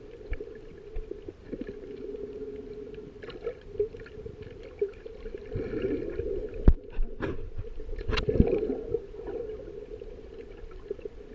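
Muffled underwater sound picked up by a camera held just below the surface while snorkelling: a steady low water rumble, growing louder in the middle with a few sharp knocks and clicks.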